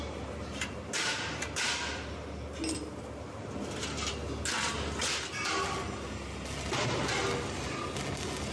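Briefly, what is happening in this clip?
Rolled steel cylinder shell clanking and knocking as it is handled, about eight irregular metallic hits, some ringing briefly, over a steady low workshop hum.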